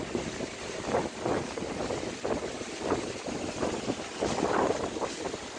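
Low rumbling noise on a handheld phone microphone, with faint, muffled, indistinct voices of the shop behind it.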